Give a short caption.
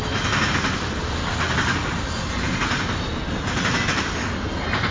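Double-stack intermodal well cars of a CN freight train rolling past, a heavy steady rumble.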